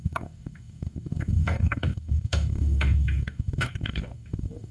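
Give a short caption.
A metal wrench clinking and scraping against the rusty fittings on the cylinder head of a Yanmar B9 engine as it is dismantled.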